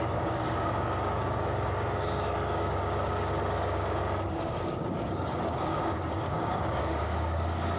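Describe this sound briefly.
Boat engine running steadily while under way, heard on board as a loud, constant low drone with a steady hum on top.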